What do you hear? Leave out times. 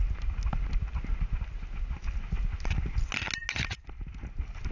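Beagle's footfalls and body movement knocking through a harness-mounted GoPro: a dense, irregular run of low thumps and small clicks as the dog moves.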